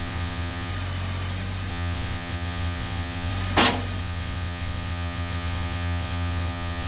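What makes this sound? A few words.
tractor engine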